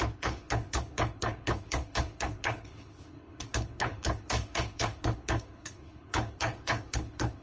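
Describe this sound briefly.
Meat tenderizer pounding raw pork collar slices on a plastic cutting board to tenderize them.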